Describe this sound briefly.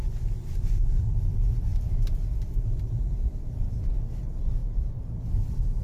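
Cabin sound of a Mercedes-Benz C250 (W204) four-cylinder pulling away from a stop.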